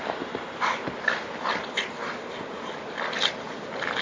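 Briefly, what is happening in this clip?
A Boxer and a Boston Terrier playing in deep snow: scattered short, irregular crunches over a steady hiss.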